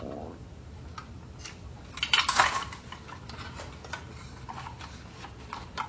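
Handling of the toy robot's painted metal body and hinged panel: scattered light clicks and taps, with a short burst of clattering metal about two seconds in, the loudest sound.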